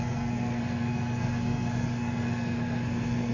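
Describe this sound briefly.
Crawler bulldozer's diesel engine running under load while it drags a bundle of logs by winch cable.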